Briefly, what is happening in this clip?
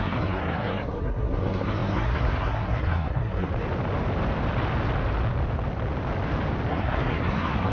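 Steady wind noise rushing and rumbling over the microphone of a rider moving along on an electric unicycle. It is loudest in the low end and has no breaks.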